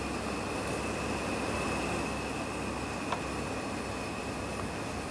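Large mobile crane's engine running steadily under load while holding the timber bridge aloft, with a steady high whine over the low rumble and a faint click about halfway through.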